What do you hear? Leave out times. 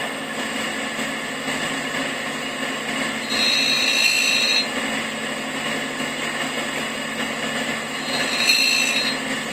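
Tool and cutter grinder (a Russian clone of a Cincinnati No. 2) running steadily with a dish wheel, while an end mill's flutes are ground.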